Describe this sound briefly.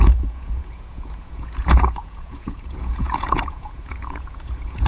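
Water against a small camera.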